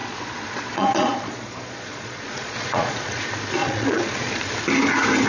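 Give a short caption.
Onions frying in oil in an aluminium pot, sizzling as spices are tipped in, with a few sharp knocks of the ladle and plate against the pot.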